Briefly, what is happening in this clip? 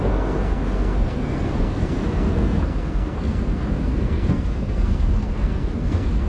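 Underground metro train rumbling at the platform and pulling away.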